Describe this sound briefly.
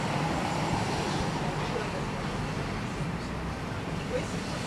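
Street ambience: a steady hum of road traffic with a low rumble, and faint voices of passers-by.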